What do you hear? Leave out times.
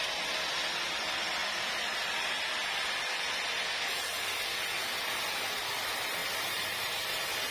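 Band sawmill running, its blade cutting lengthwise through a teak log: a steady, unbroken hiss of saw and wood.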